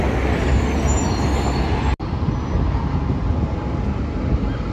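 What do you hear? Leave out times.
Town-centre traffic noise with a single-deck diesel bus running close by at a stop, a steady low rumble.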